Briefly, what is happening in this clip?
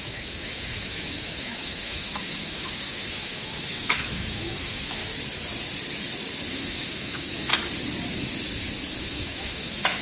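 Steady high-pitched buzzing of a cicada chorus, with a few short sharp knocks heard over it.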